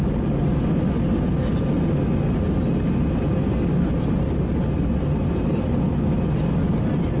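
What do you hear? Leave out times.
Cabin sound of an Airbus A320-216 taxiing, heard from a seat over the wing: its CFM56 engines and airflow make a steady rumble, with a thin, steady whine on top.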